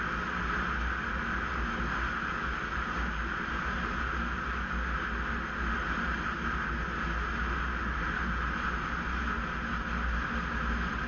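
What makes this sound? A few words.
snowmobile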